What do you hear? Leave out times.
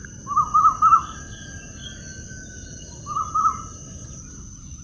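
A bird calling outdoors in short runs of quick repeated notes, about a dozen runs.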